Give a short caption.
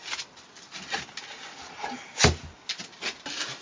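Old wall covering being pulled and pried off a wall: irregular knocks and clatter.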